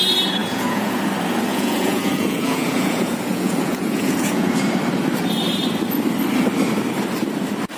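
Steady engine and wind noise of a motorbike riding through city traffic. Two short high-pitched tones come about a second and about five seconds in.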